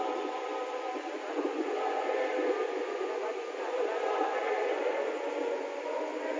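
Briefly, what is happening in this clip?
A choir singing a sustained hymn in many voices.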